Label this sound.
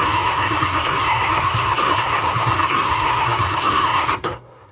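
engine cranking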